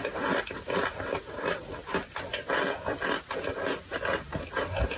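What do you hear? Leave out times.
A plastic spoon scooping and crushing clumps of toasted starch in a glass dish.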